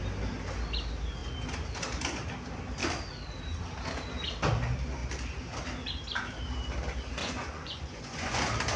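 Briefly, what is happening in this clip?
Bird calls with a zebra dove cooing.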